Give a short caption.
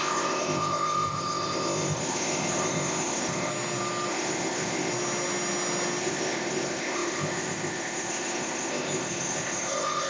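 Camaster Stinger CNC router running steadily as its bit carves cherry wood: a loud, constant machine hum and whine, with a higher tone that comes and goes.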